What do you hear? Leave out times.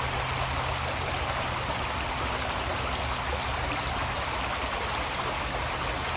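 A creek running steadily: an even wash of flowing water.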